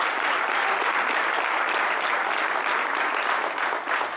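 Audience applauding: many hands clapping together, easing off slightly toward the end.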